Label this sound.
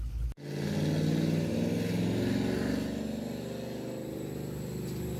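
car engine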